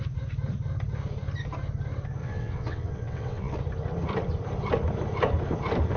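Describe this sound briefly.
Kubota two-wheel hand tractor's single-cylinder engine being turned over by hand.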